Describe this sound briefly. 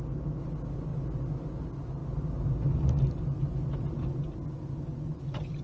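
A car's engine and road noise heard from inside the cabin while driving: a steady low rumble, with a few short knocks or bumps along the way.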